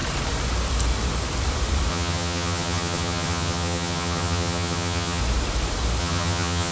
Soundscapes > Nature
Light Rain - June 2025
Recorded with an iPhone XR. Different day, same phone.
birds, field-recording, nature, rain, storm, weather, wind